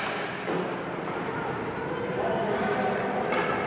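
Indistinct voices echoing in a large indoor ice arena, with skate blades scraping the ice at the start and again near the end.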